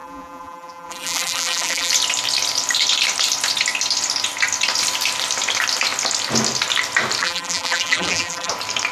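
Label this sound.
frying onions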